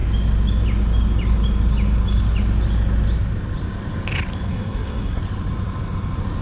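Outdoor ambience: a bird repeats a short falling chirp about twice a second, over a deep rumble that cuts off about halfway through. A brief rustle comes a little past the middle.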